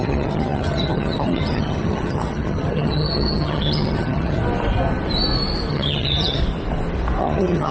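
Small birds chirping in woodland: short high whistled notes, some sliding in pitch, coming in small runs mostly in the middle and latter part, over a steady low background hum of outdoor noise.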